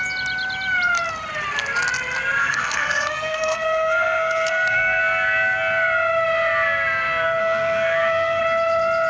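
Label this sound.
siren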